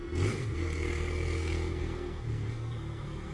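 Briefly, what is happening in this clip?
Two-stroke Caloi Mobilete moped engine.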